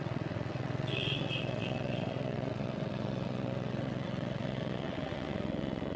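Royal Enfield Meteor 350's single-cylinder 349 cc engine running steadily under way, with an even low pulsing. A few short high beeps come in about a second in.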